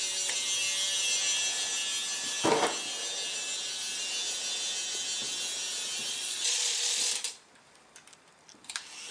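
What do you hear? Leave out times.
Fast Lane Mega Crane toy's small electric motor and plastic gears whirring steadily as it winches its hook load.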